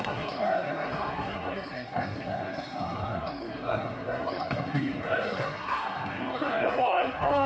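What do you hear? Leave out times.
A basketball being dribbled on a hardwood gym floor, with players and spectators shouting and chattering, echoing in the gym.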